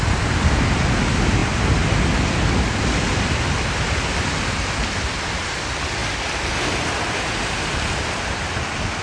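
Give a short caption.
Ocean surf washing onto the beach as a steady rushing hiss.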